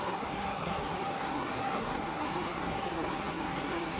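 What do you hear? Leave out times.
Small animal-feed pellet production line running.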